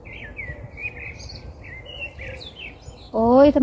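A small songbird singing a quick run of warbling chirps and trills for about three seconds, fading out just before a woman's voice cuts in near the end.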